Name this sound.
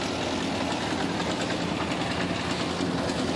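racing engine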